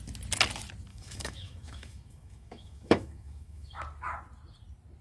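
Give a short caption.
Scattered sharp clicks and knocks of small screws and hooks being handled against wood.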